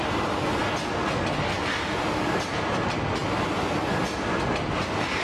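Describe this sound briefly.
Automatic film sealing and heat-shrink tunnel machine running: a steady mechanical whir from its conveyor and blowers.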